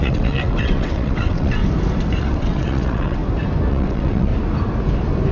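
Steady low rumble of a large, crowded exhibition hall, with scattered light clicks and knocks in the first two seconds.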